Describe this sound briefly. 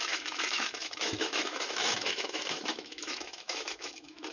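Small zip-lock plastic bags being opened and squeezed out by hand: sparse rustles, clicks and soft squelches of liquid.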